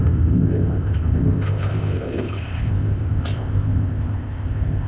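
Street traffic: the engines of cars and motorbikes running close by as they pass, a steady low hum with some engine pitch shifting in the first few seconds.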